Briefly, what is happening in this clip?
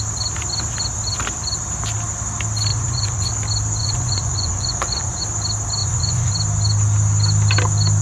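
Insects calling.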